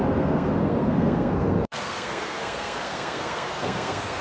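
Floodwater rushing through a building, a loud steady rush heavy in the low end. It cuts off abruptly about two seconds in, and a quieter steady hiss of water follows.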